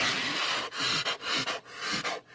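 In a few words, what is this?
bear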